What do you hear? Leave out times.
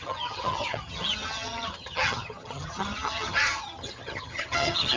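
A flock of chickens clucking and calling over one another, many short calls overlapping without a break.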